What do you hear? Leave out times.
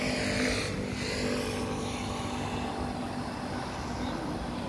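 A motor vehicle passes close by on the road.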